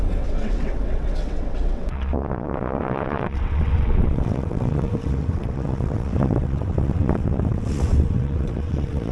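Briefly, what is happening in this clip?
Steady low rumble of an airport apron bus's engine, heard from inside the bus.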